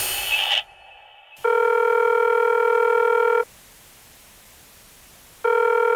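Telephone ringback tone heard on the caller's line while a call rings out: two steady rings with a slight warble, each about two seconds long, about four seconds apart. A faint tail of the previous sound fades out in the first second.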